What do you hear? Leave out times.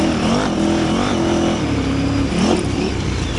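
KTM 950 Super Enduro's V-twin engine running hard off-road, its pitch rising and falling again and again as the throttle is worked.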